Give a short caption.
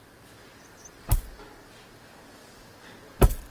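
A heavy wooden pestle pounding grain in a mortar.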